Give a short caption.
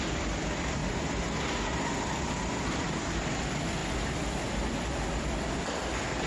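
Go-kart engines running around an indoor karting track, heard as a steady, loud, even din.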